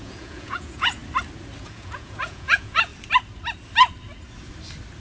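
An animal calling: a quick series of about ten short calls, each rising in pitch, the last one the loudest.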